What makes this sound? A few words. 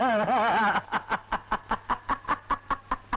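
laughter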